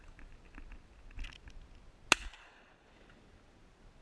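A single shotgun shot a little past two seconds in, a sharp crack with a short ringing tail, preceded by a few lighter knocks and rustles.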